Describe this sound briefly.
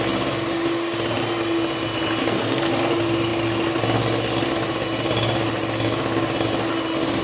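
Electric hand mixer running steadily at one speed, its twin beaters whipping cream in a plastic bowl, with a constant motor hum.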